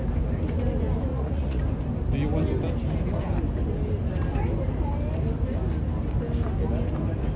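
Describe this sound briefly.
Indistinct chatter of people's voices in the background, over a steady low rumble, with a few light clicks.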